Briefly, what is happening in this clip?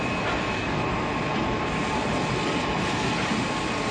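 Automatic kitchen towel packing machine running.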